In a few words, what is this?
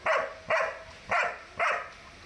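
dog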